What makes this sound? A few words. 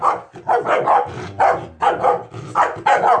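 dog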